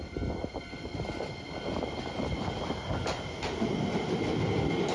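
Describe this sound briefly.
A Keisei 3000-series electric commuter train pulling out of the station.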